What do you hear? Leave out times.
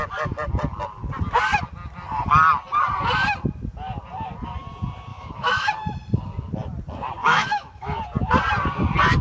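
A flock of birds calling loudly over and over, with many short, harsh pitched calls overlapping.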